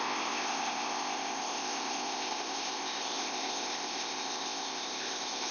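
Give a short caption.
Two-stroke chainsaw cutting into a wooden block.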